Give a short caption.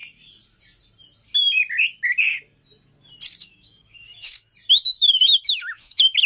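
Oriental magpie-robin singing: loud phrases of fast, varied chirps and whistles, about seven of them, separated by short pauses.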